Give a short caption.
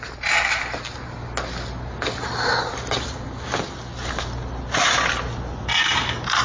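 Handling noises from a tray of first-aid instruments being set down and sorted: a run of short clicks and rustles.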